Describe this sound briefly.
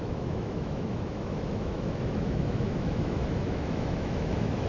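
Pacific surf breaking and washing up a sandy beach.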